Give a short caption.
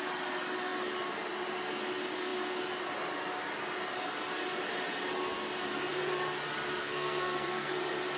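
Hoover Runabout vacuum cleaner's motor running steadily, a continuous rushing whine with a few held tones, running smoothly on its newly fitted fan.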